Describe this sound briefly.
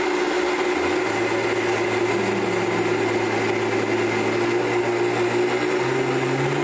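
Vitamix high-speed blender grinding dry rolled oats into flour.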